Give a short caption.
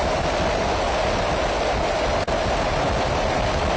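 Steady rush of wind and engine noise in flight, unchanging throughout, with a constant band of hum in the mid range.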